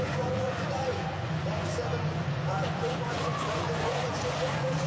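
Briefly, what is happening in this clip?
Engines of several racing vans lapping an oval track, a continuous drone of mixed engine noise, with indistinct voices over it.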